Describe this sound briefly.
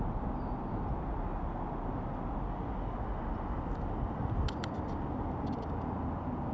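Class 350 Desiro electric multiple unit pulling away along the track, a steady rumble of wheels and motors.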